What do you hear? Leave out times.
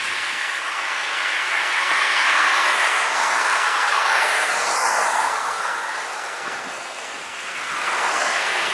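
Road traffic passing close by.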